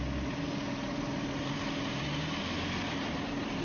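Heavy vehicle engine and road noise on the move: a loud, steady low drone. Near the end a faint high whistle falls in pitch.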